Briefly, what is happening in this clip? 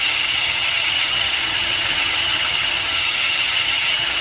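Aircraft in flight heard from on board: a steady, unchanging engine and propeller noise with a high whine running through it.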